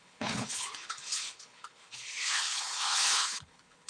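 Cleaning a plastic cutting board with a trigger spray bottle and a paper towel: a few short handling and spraying noises, then a longer hiss of spraying and wiping about two seconds in.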